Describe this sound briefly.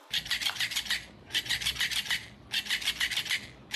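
Rapid rasping scratches in four short bursts, evenly spaced, each a quick run of strokes.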